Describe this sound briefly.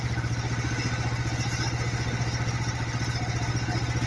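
Portable sawmill's engine idling steadily.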